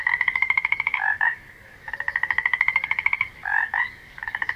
libocky rybnik
very early spring morning at the liboc pond, frogs. 2009
Prague, Czech Republic